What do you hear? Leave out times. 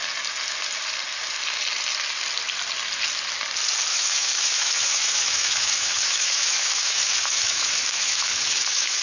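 Chicken strips deep-frying in hot oil in a pan over a campfire.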